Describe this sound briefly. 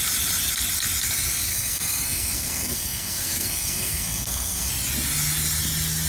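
Aerosol can of RP-342 cosmoline wax rust protectant spraying through its extension straw in a steady hiss.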